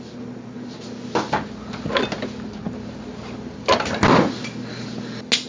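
A refrigerator door pulled open with a clatter, followed a second or so later by one sharp click as a beer bottle's cap is opened.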